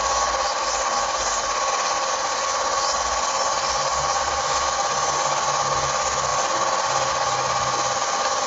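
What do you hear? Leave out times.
Film projector running: a steady mechanical whirr with a few constant tones, unchanged throughout.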